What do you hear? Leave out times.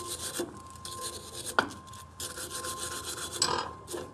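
Hand wire brush scrubbing the threads of a steel bolt clamped in a vise in fast back-and-forth strokes, clearing the coating baked in by the torch cut.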